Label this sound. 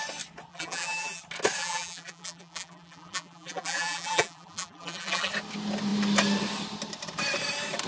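electric screwdriver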